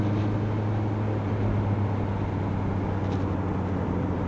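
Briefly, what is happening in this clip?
Motorcycle engine running under the rider with wind and road rush, as the bike slows from dual-carriageway speed into a roundabout.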